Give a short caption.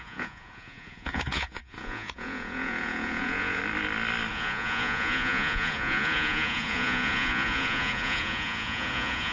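Dirt bike engine racing over a dirt track, repeatedly rising in pitch as it accelerates and dropping as it shifts or backs off.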